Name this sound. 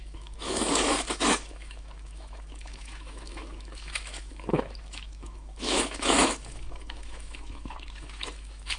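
eating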